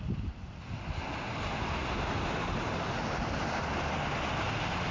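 Ocean surf breaking and washing onto the beach, a steady rushing that grows louder about a second in, with wind rumbling on the microphone.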